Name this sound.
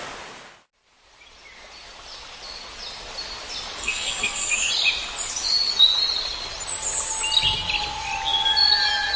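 surf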